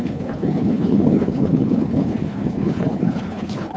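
Wind buffeting the microphone in an uneven low rumble, over the voices of a strolling crowd.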